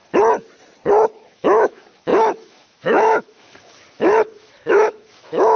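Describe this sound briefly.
Dog barking over and over in short barks, often in quick pairs, with a few brief pauses, as it plays at being chased.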